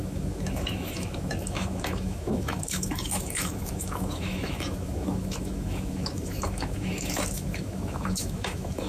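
A person chewing food by mouth, faint irregular smacks and small clicks while eating rice and meat by hand, over a steady low hum.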